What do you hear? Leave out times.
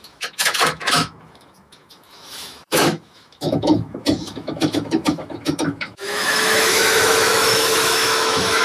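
Knocks and clatter of metal hanging fittings being worked loose inside a wooden wardrobe.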